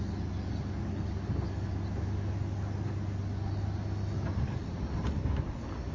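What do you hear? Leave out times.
Pickup truck engine running steadily as it drives slowly across grass, heard from the cab.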